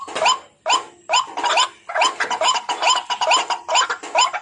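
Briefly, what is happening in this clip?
White-breasted waterhen calling.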